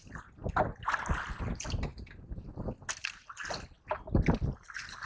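Choppy sea water sloshing and splashing against a small boat, in irregular bursts.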